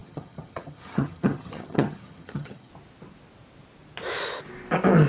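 Soft clicks and breaths in a small room, then a short sharp rush of breath about four seconds in.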